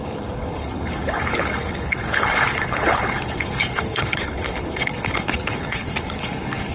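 A hooked catfish splashing in the shallow water at the bank as it is reeled in and dragged ashore, followed by a run of sharp, irregular clicks and knocks, two of them loud just past the middle.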